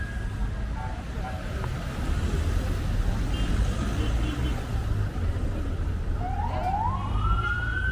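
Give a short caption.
Emergency vehicle siren sounding over busy street traffic.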